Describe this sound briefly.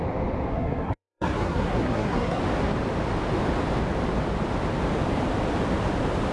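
Steady, loud rush of a rocky mountain stream in white-water flow.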